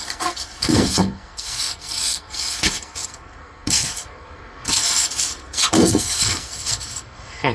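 Rigid foam insulation boards being handled and set in place: foam rubbing and scraping against foam, with several knocks and thuds, the loudest about six seconds in, and a short falling squeak near the end.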